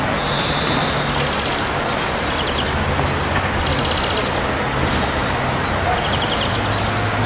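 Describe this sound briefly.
Small birds calling outdoors.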